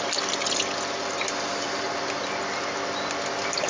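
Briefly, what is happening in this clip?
Water trickling from a hand sprayer into a stainless-steel sink bowl as hands are washed under it, with many small splashes and drips. A steady hum runs underneath.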